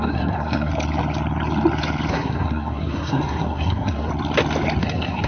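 Water lapping and trickling around small wooden fishing boats at sea, over a steady low hum. One light knock comes about two-thirds of the way through.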